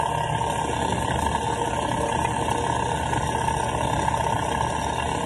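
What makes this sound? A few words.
electric mixer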